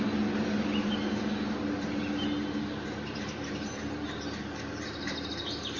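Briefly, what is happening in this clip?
Small clicks, taps and scrapes of a screwdriver and hands working loose the screw terminals and wiring of an electric water pump's pressure switch and motor terminal box, over a steady background hum, with many short high chirps.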